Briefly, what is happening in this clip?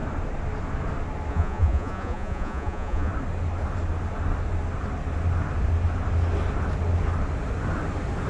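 Tokyo Monorail straddle-beam train running at speed, heard from inside the car: a steady low rumble with a steady whine held at one pitch over it.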